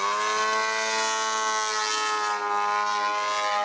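Engine and propeller of a 3D aerobatic radio-controlled model airplane, rising in pitch at the start and then held at a steady, loud high pitch as it flies close by.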